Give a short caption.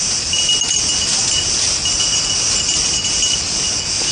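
Steady high-pitched insect chorus, typical of cicadas on a hot day.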